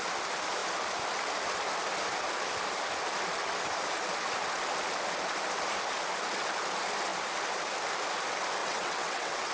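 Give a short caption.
Shallow stream running over rocks, a steady rushing of water.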